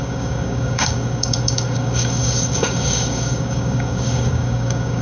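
Scattered clicks of a computer keyboard and mouse, coming singly and in small clusters over a low steady hum.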